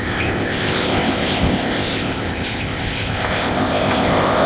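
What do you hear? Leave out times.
Small waves breaking and washing up a sandy beach, under a steady low rumble of wind on the microphone.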